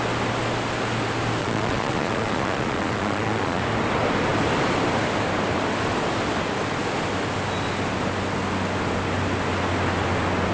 Unnamed Road, Scarborough, ON, Canada - Waves of Lake Ontario 4
Waves rolling onto beach.